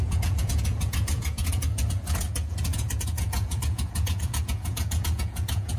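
1991 Chevrolet S10 drag truck's engine idling, with a deep note and a rapid, uneven pulsing from the exhaust.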